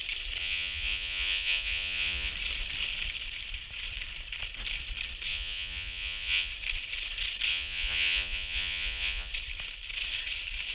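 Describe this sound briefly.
Skis sliding over snow.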